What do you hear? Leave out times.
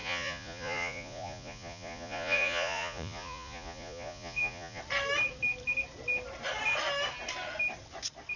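Chickens clucking and crowing several times.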